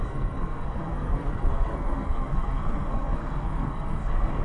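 Car travelling at highway speed, heard from inside the cabin: a steady low rumble of road and engine noise.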